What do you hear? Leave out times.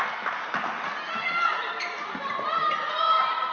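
Floorball play in a sports hall: players calling and shouting to each other, with sharp clacks of sticks hitting the plastic ball, echoing in the hall.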